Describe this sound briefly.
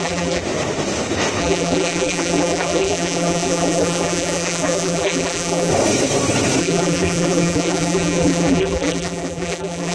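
Argo Parahyangan passenger train running at speed, heard from an open door of a carriage: a steady rumble of the wheels on the rails, with scattered sharp clacks.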